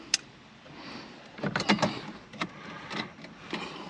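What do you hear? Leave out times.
Irregular sharp clicks and light rattles of small hard parts being handled: a plastic in-dash phone mount and a metal driver tool knocking together and against the opened dash.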